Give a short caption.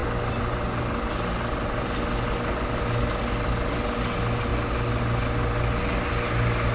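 A loud, steady, engine-like mechanical drone with a deep rumble and several held tones, unchanging throughout.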